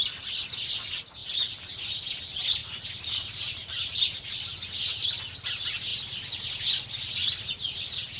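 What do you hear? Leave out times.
A dense, continuous high chirping of many birds, with no pauses, over a faint low hum.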